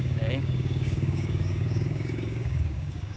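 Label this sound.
engine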